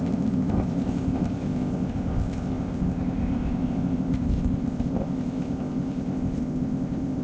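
Four-wheel-drive van driving on a snowy highway, heard from inside the cab: a steady low rumble of engine and road noise with a constant hum at one pitch.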